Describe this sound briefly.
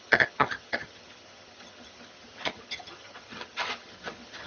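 Scattered clicks and knocks of wooden pieces and tools being handled on a workbench.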